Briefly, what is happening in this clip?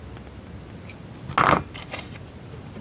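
Small metal chain links and jump rings clinking together as they are handled by hand.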